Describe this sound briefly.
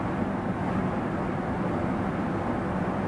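Steady roar of a commercial kitchen's gas stove burner and ventilation heating a large stockpot of soup.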